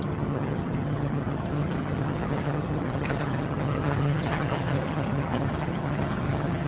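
A boat's engine running steadily, a low even hum with a rush of water and wind noise over it.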